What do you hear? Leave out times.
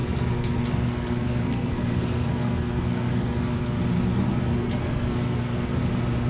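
Steady low machine hum, even in pitch throughout.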